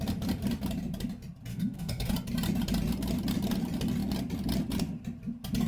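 Chevy 350 small-block V8 with a gear-drive timing set, on an engine stand, catching suddenly and running with uneven revving that dips briefly about a second in and again near the end.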